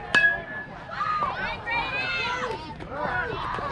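A metal baseball bat hits the ball with a sharp ping that rings briefly, about a third of a second in. Spectators then yell over one another.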